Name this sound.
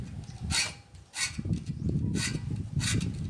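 saw file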